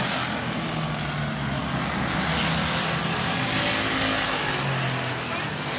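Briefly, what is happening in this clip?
Pack of pure stock race cars racing around a short oval track, several engines running loudly at once, their pitch rising and falling as the cars lap.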